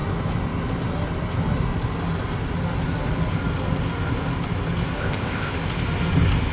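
Cabin noise of a 1997 BMW 740iL with its 4.4-litre M62 V8 under way: a steady low rumble of engine and road noise. From about three seconds in, a few light, sharp ticks sound over it.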